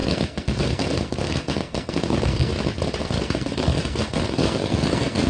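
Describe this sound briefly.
Firecrackers bursting in a rapid, ragged crackle of bangs.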